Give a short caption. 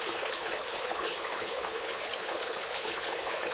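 Three-tier garden fountain running: water spilling over the edges of the tiered bowls and splashing steadily into the bottom basin.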